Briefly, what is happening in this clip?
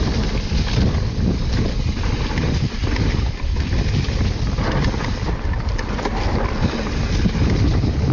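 Wind rumbling on an action camera's microphone while riding a mountain bike down a trail, with scattered small rattles and ticks.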